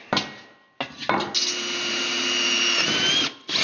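A couple of short clicks, then a power drill runs with a steady whine for about two seconds and winds down, with a brief blip near the end. It is drilling with a bit that is unbelievably blunt.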